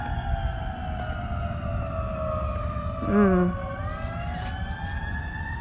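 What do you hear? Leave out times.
A siren wailing.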